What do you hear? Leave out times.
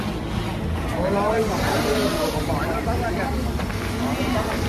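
Background chatter of several people talking at a distance over a steady low rumble.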